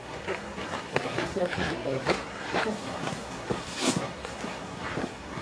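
Irregular scuffs and knocks, with a short, indistinct voice about one and a half seconds in.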